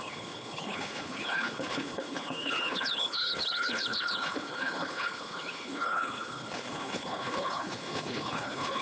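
Birds calling in open country. Faint scattered calls and light clicks throughout, with a short, rapid trill of high, rising chirps about three seconds in.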